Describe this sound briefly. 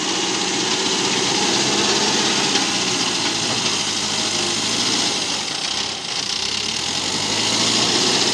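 Backhoe loader's diesel engine running under load as the front bucket pushes and scoops soil, engine speed rising and falling.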